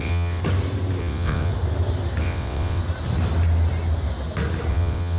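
Basketball bouncing a few separate times on a concrete court, sharp single knocks over a steady low rumble.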